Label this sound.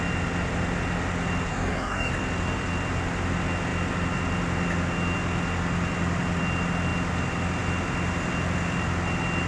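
truck engine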